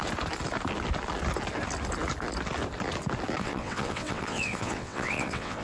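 Hooves of horses and a mule walking on a dirt trail: an irregular clip-clop of footfalls. A few short high chirps come in over the second half.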